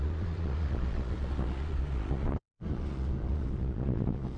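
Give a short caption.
Evinrude 60 hp outboard motor running at speed with a steady drone, under wind buffeting the microphone and water rushing past the hull.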